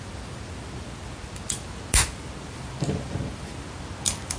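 Plastic Lego bricks and plates snapping together as they are pressed into place by hand: four sharp clicks, a pair about half a second apart around two seconds in with the second the loudest, and two more close together near the end.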